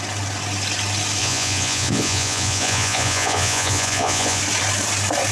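Chicken pieces sizzling as they fry in a pan, a steady hiss, with a few sharp taps and clicks against the pan partway through.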